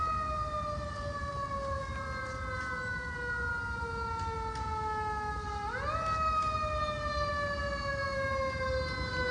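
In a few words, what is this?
siren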